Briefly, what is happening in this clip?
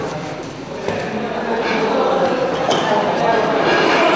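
Several voices talking in a large, echoing hall, with a few sharp knocks along the way.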